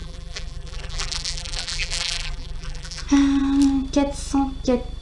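Small plastic bags of diamond-painting drills crinkling and rustling as they are handled, over a steady low hum. A woman's voice comes in a little past halfway.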